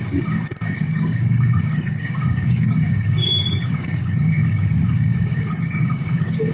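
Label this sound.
chirping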